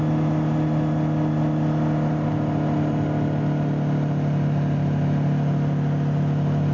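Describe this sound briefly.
Ultralight aircraft's propeller engine running steadily at high power through the takeoff and climb, heard from inside the cockpit as a constant low drone.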